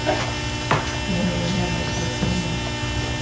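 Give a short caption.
Steady electrical mains hum.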